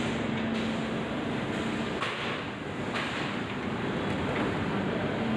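Windsor NT 350 3C three-colour injection moulding machine running: a loud, steady mechanical din with a hum that comes and goes, and two short hissing rushes about two and three seconds in.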